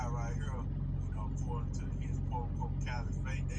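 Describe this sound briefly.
A steady low hum throughout, with faint, indistinct speech in the background now and then.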